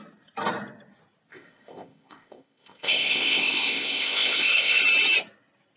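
Cordless drill running steadily into pallet wood for about two and a half seconds, starting about two and a half seconds in and cutting off abruptly. A single knock comes about half a second in.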